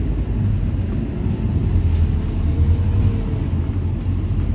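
Steady low rumble of a road vehicle driving along, heard from on board, with a faint whine that rises and falls in the middle.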